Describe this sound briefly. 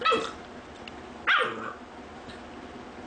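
Two pit bulls, one a puppy, play-barking at each other while they wrestle.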